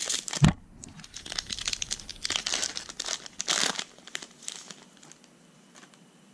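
Foil wrapper of a 2020 Panini Prizm baseball pack crinkling and tearing as it is pulled open by hand, with a dull thump about a second in. The rustling dies away after about five seconds.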